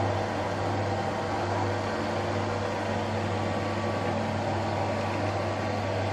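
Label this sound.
dough mixer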